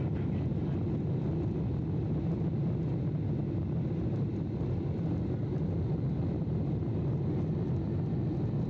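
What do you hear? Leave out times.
Steady, loud cabin noise inside a Boeing 747-8 airliner on final approach with flaps extended: a deep rumble of engines and airflow heard through the cabin window, with a faint high steady whine above it.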